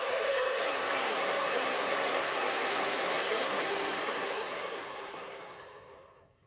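Corded Ryobi jigsaw, mounted upside down under a bench as a scroll saw, running steadily as it finishes cutting a piece of wood; it is switched off about three and a half seconds in and its motor whine winds down and fades over the next couple of seconds.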